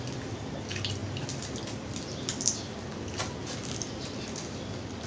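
Close-miked eating by hand: scattered small wet clicks and smacks as fingers work rice and fried milkfish on the plate and the mouth chews, with one sharper click a little before the middle. A faint low hum runs underneath.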